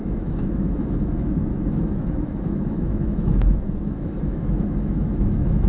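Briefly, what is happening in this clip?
Steady low rumble of a vehicle driving on the road, with a few faint clicks and knocks now and then.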